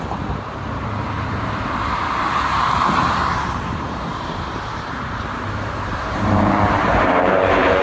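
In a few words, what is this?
propeller aircraft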